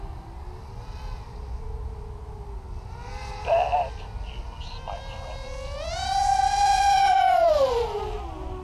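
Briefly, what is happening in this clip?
The whine of a 6-inch FPV racing quadcopter's brushless motors and propellers on a 4S battery, rising and falling in pitch with the throttle.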